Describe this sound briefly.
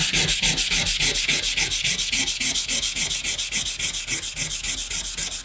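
A small electric motor hums steadily.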